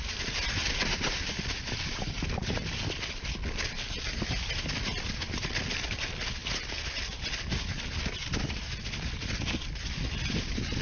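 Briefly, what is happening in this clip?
Mountain bike descending a dirt trail at speed: wind buffeting the microphone in a low rumble, tyres rolling over dirt and dry fallen leaves, and frequent small knocks and rattles as the bike goes over bumps.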